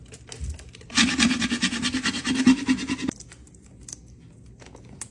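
Transfer tape being rubbed down over a vinyl decal on a plastic tumbler: a dense, scratchy rubbing that starts about a second in and lasts about two seconds, with lighter ticks and rustles of the plastic sheet around it.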